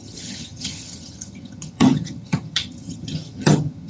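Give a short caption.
Wet slime being squeezed and pulled by hand in a plastic bowl: a run of sticky squelches and pops, with three loud ones.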